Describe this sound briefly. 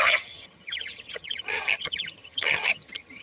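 Quail (batair) calling over and over in short, sharp calls.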